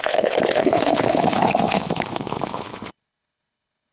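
Carbonated liquid fizzing with dense crackling, fading out over about three seconds and then cutting to silence.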